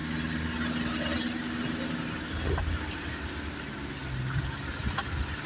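A vehicle's engine running low and steady, heard from inside the cabin as it drives slowly over a rough track, with a few faint knocks and a brief high chirp about one and a half seconds in.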